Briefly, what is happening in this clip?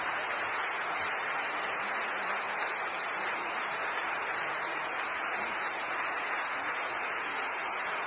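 Audience applause.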